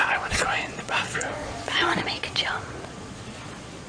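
A man whispering close to the microphone for about the first three seconds, then a quieter stretch.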